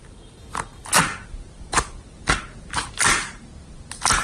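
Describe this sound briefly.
Thin plastic clay tubs being handled and opened.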